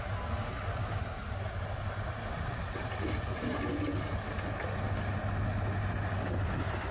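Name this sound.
heavy machinery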